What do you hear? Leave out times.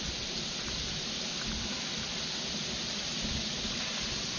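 Steady rushing of falling water, with an unsteady low rumble underneath.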